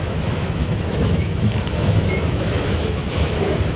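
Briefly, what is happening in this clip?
Freight train cars (boxcars, covered hoppers, a centerbeam flatcar) rolling past close by.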